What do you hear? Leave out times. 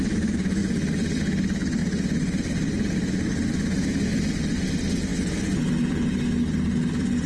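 Steady running of a UH-60 Black Hawk helicopter's engines and rotor.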